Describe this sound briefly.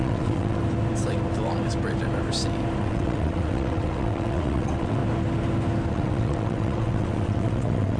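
Steady drone of a moving coach bus heard from inside the cabin: engine and road noise.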